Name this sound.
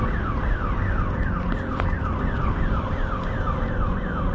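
ambulance siren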